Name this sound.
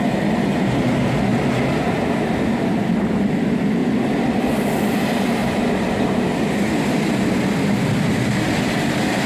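freight train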